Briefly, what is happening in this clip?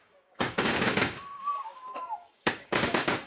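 Fireworks going off in three rapid volleys of crackling bangs.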